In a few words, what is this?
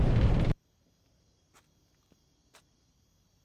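bus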